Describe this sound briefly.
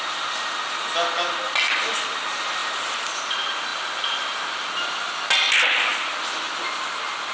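Hard clacks of carom billiard balls from another table in a quiet hall.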